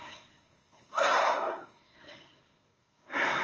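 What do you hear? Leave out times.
A woman's faint, heavy breathing from the exertion of goblet squats.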